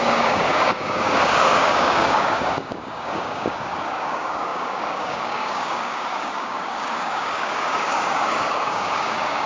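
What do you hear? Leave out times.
Road noise of a moving bus heard from inside.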